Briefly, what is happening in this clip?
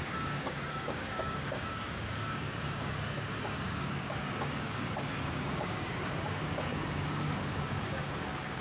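Band resaw running and ripping a wooden plank lengthwise: a steady low motor hum under the noise of the blade cutting the wood, with a few scattered knocks.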